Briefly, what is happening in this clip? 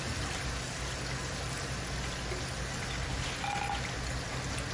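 Pakoras deep-frying in hot oil in a cast-iron skillet, a steady sizzle.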